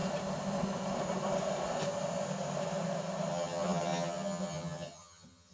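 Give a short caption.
Immersion stick blender running steadily in a tall beaker of liquid dressing.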